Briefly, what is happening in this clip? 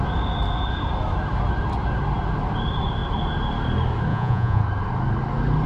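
City street traffic: a steady rumble of vehicle engines.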